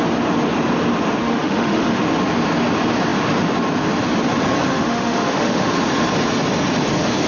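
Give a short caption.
N700 series Shinkansen train pulling out of the platform and gathering speed as its cars slide past, a steady rail running noise.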